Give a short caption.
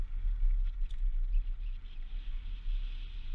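Wind buffeting a helmet-mounted camera's microphone as a mountain bike rides fast down a dirt trail, a steady deep rumble with the hiss and small rattles of the tyres and bike over the ground.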